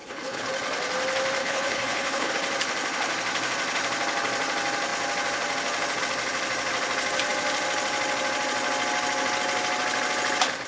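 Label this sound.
sewing machine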